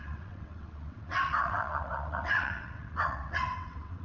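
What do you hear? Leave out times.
Dogs barking, about seven barks in loose groups, over a steady low hum.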